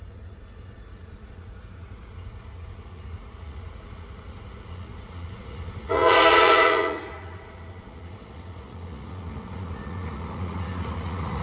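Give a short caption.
Mass Coastal diesel locomotive passing with its engine rumble building, sounding a multi-note air horn in four blasts, the last held longest.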